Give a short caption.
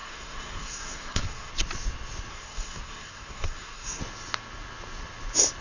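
Hand crocheting at close range: soft yarn rustles and scattered light clicks and knocks from the hook and hands, over a faint steady electrical whine.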